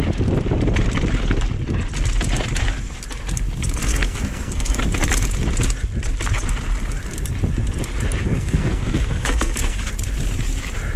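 Mountain bike being ridden fast down a dirt jump trail: wind rushing over the microphone, with frequent rattles and knocks from the bike over rough ground.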